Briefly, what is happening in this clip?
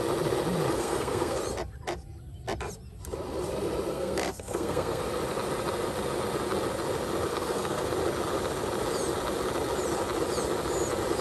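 A radio-controlled model truck's small electric drive motor and gearbox whirring as it crawls along.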